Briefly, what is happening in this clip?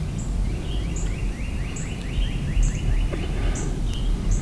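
Woodland bird sounds.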